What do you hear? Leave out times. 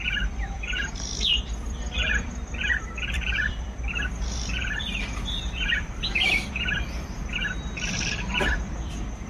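A group of common (Indian) mynas calling: many short chirps and whistles, one after another and overlapping, over a thin steady high whine.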